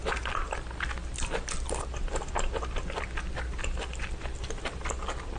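Close-miked chewing of a mouthful of cream-sauce tteokbokki, with irregular wet mouth clicks and smacks.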